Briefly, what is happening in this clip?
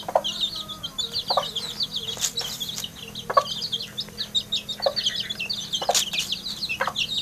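Eighteen-day-old chicks of native village chickens (ayam kampung) peeping continuously in quick, high chirps, with a few low clucks from the mother hen.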